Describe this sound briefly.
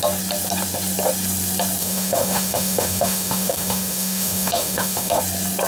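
Chopped garlic and sliced onion sizzling in oil in a nonstick pan, with frequent light clicks and scrapes of a wooden spatula stirring them.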